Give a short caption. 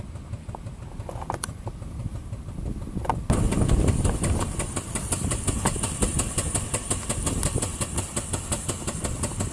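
Small steam launch engine running with a fast, even beat.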